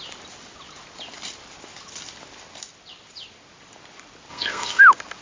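Footsteps crunching on dry leaf litter along a forest trail, with two faint high chirps about midway. Near the end comes a single loud, short call that rises and then drops in pitch.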